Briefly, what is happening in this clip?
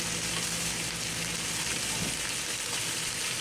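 Two New York strip steaks sizzling in a cast-iron skillet, a steady high hiss of frying.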